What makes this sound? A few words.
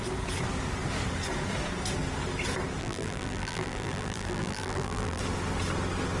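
brake master cylinder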